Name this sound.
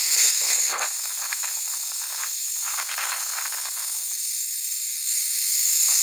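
gas torch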